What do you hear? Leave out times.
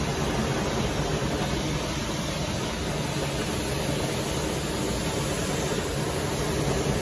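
Conveyor tunnel oven for mug dye-sublimation, running with a steady mechanical hum and whir.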